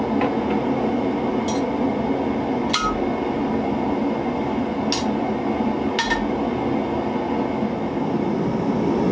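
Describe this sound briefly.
Blacksmith's hand hammer striking spring steel on an anvil while forging a knife blade.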